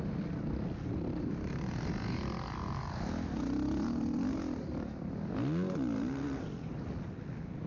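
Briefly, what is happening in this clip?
Motocross dirt bike engine heard up close from a camera on the bike, revving hard and easing off over and over as it is raced around the track. There are quick rises in pitch as it accelerates, and the throttle shuts off briefly a few times.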